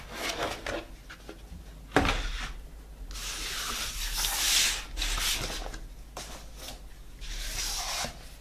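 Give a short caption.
A cardboard record jacket and its printed paper inserts being handled, slid out and laid down.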